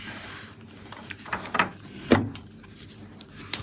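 Hands handling a large heart-shaped eyeshadow palette: soft rubbing and a few clicks, with one louder knock a little over two seconds in.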